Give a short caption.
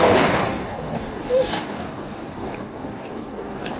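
Shallow seawater sloshing and washing over mussel-covered rocks.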